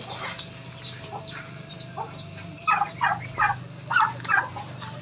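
Backyard poultry calling: a run of about six short calls in two quick groups, about three and four seconds in, over a low steady hum.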